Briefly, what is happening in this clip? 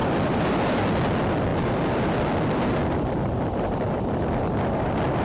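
Strong wind blowing across an outdoor nest camera's microphone: a loud, steady rushing noise, heaviest in the low end.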